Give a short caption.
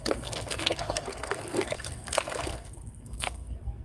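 Hands squeezing and kneading wet sand in a plastic tub of muddy water.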